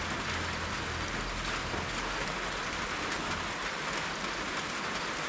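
Steady rain falling, an even hiss. A low rumble underneath fades out in the first half, and a single short tick sounds just after the start.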